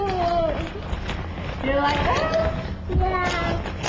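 A child makes three short wordless vocal sounds that glide up and down in pitch, the first falling. Wrapping paper and tissue crinkle and rustle as they are pulled open.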